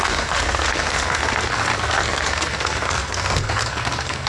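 Audience applauding, many people clapping at once; the clapping thins out toward the end.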